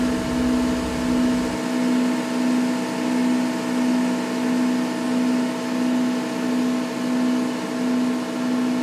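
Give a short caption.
Aerial ladder machinery of a 2012 Pierce Arrow XT tiller's 100-foot steel aerial running as the ladder is worked from the control levers: a steady mechanical hum with a slow pulsing.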